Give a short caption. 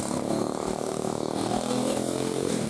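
A 5 hp Briggs & Stratton single-cylinder go-kart engine running hard, lap after lap.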